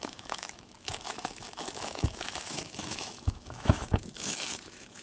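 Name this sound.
plastic wrap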